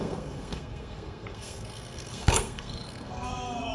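A BMX bike's tyres and frame hitting the pavement once with a sharp clack about two and a half seconds in, over a steady rumble of traffic.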